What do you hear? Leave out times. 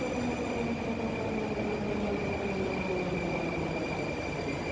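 Metro train pulling into the station: a steady rumble of wheels on rails, with a whine that falls in pitch as the train slows.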